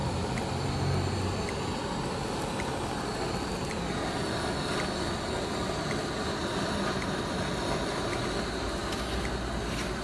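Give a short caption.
Handheld butane torch burning with a steady, even hiss of flame as it browns cheese on the donuts.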